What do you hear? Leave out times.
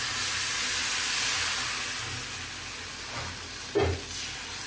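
Thin neer dosa rice batter sizzling and hissing as it is poured onto a hot flat pan.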